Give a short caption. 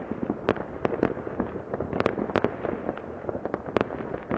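Many distant fireworks and firecrackers going off together across a town: a dense, unbroken crackle of pops and bangs with no pause.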